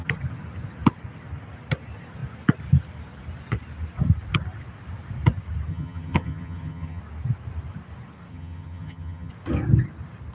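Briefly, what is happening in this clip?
Basketball dribbled on an outdoor court surface.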